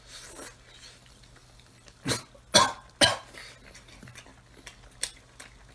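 A man coughs three quick times about half a second apart while eating, followed by small sharp mouth clicks as he chews.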